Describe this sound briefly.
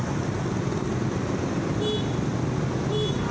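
Steady city traffic noise from engines and motorbikes around a busy intersection.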